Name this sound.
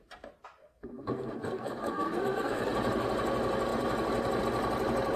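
sewing machine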